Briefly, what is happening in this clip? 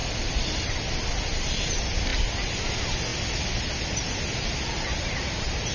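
Open-field outdoor ambience: wind rumbling on the microphone, a steady high-pitched hum, and a few faint bird chirps.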